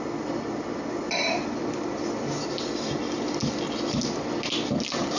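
A silicone spatula stirring mashed banana and peanut butter in a mixing bowl. A sharp knock against the bowl comes about half a second in, then scattered scrapes and taps as the mixture is worked.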